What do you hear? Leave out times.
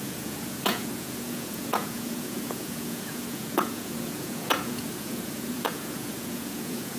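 A toddler's kisses close to the microphone.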